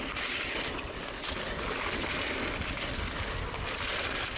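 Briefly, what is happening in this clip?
Mountain bike riding fast down a dirt trail: wind buffeting the microphone over the rumble of tyres on dirt, with frequent clatters and knocks as the bike rattles over bumps.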